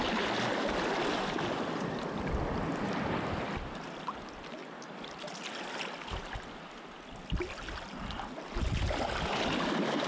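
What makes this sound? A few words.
waves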